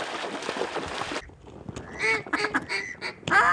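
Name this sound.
duck call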